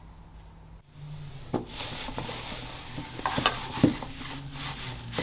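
Hands rustling and scooping loose wood shavings over wooden plates in a plastic crate, starting about one and a half seconds in, with a few light knocks among the rustle.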